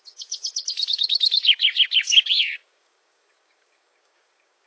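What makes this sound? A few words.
bird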